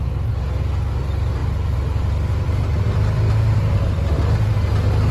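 UTV engine running at low speed, heard from inside the cab as it rolls along, a steady low drone that grows gradually a little louder.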